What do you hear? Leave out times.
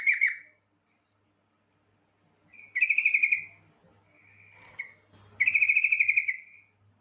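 Yellow-vented bulbul calling.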